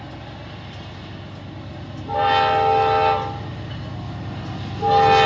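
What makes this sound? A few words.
train horn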